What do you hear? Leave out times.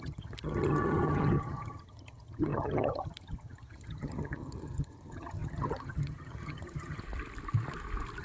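Muffled underwater sound from a phone held below the surface while swimming.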